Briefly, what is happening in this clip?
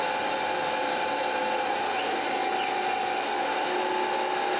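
Denford Orac CNC lathe: two sharp clicks.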